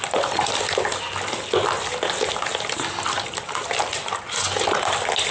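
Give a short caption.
A hand mixing a runny batter of eggs, sugar and oil in a glazed clay bowl: irregular wet squelches, slaps and clicks.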